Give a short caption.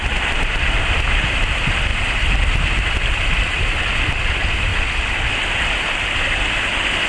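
Steady wind buffeting the microphone, with sea water washing and slapping against rocks underneath.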